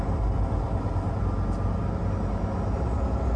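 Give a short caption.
Steady cab noise of a semi-truck cruising at highway speed: a low, even engine drone with tyre and road noise.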